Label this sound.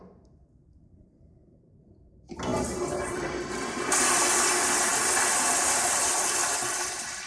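toilet flush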